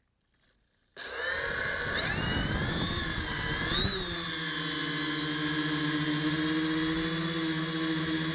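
Tricopter's three D283/11 750KV brushless motors with 10x4.5 propellers spinning up suddenly about a second in. Their pitch rises twice as the throttle comes up for takeoff, then they hold a steady whine.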